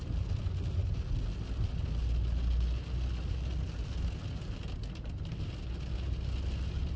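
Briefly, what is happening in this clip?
Steady engine and road drone inside a first-generation Ford Figo petrol hatchback driving through heavy rain, with rain noise on the windscreen and body.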